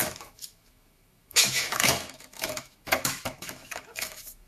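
Trading cards and cardboard packaging being handled: several short bursts of rustling with light clicks and taps.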